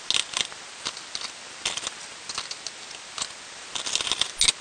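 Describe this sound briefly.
Scattered small clicks, taps and scratches as watercolor paint tubes and half pans in a palette are handled.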